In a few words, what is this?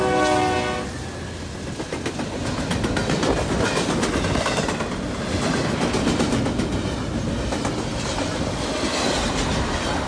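freight train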